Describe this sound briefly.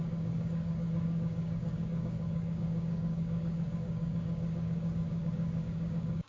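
Combine running while its unloading auger spouts oats into a grain trailer, heard from inside the cab: a loud, steady mechanical drone with a strong low hum.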